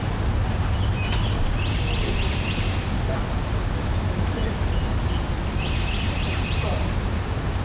Soundscapes > Urban
AMBSubn-Summer Outside small apartment complex, insects, birds, traffic, Gandy's Apt 1130AM QCF Gulf Shores Alabama Zoom H1n
Small apartment complex on souther gulf coast island, summer morning.